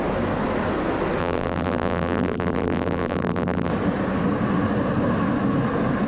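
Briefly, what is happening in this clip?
Tram rolling past at close range: a steady rolling noise of wheels on rails.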